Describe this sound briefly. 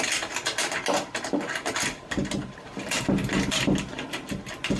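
Small T-bolts and a limit-switch housing being worked by hand into the channel of an aluminium extrusion.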